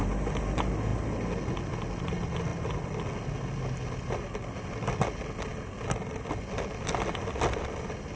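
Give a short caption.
Road traffic with a steady low rumble of riding and wind on the microphone, broken by scattered sharp knocks and rattles.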